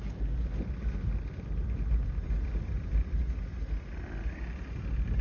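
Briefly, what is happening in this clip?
Car driving on an unpaved dirt road, heard from inside the cabin: a steady low rumble of engine and tyres on the dirt.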